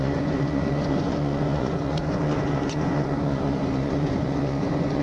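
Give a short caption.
Steady drone of an intercity coach cruising at highway speed, heard from inside the cabin: engine hum and road noise.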